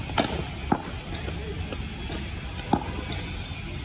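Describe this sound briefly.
Sharp, separate knocks of a hard cricket ball off the bat and the practice pitch during net practice, about eight of them spaced irregularly.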